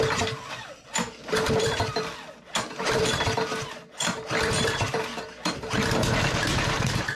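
Small lawnmower engine firing in about five short bursts, each catching sharply and dying away within about a second, as it tries to start after a carburetor clean and rebuild.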